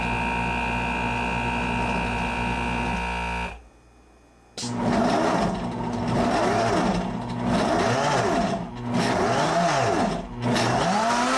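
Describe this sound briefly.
Kuvings SV500 vacuum blender drawing the air out of its container: a steady hum with several fixed tones.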